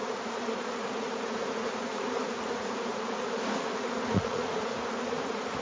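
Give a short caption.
Steady hum of a mass of honey bees flying around opened hives. The colony is stirred up by having its frames handled and shaken out.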